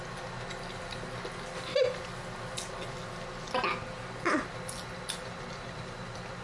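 Short, high-pitched 'mm' sounds hummed through a full mouth while eating: one about two seconds in, then two that fall in pitch a little after the middle.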